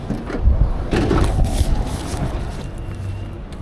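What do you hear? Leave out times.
Handling noise on a body-worn camera: cloth and cardboard rubbing and knocking against the microphone while walking, with a few louder knocks.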